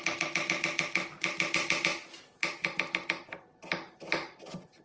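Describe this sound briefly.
Kitchen knife chopping on a wooden cutting board.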